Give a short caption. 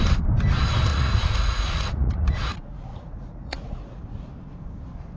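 Battery-powered grease gun motor whining in four short runs, pumping grease into the fitting of a hydraulic breaker.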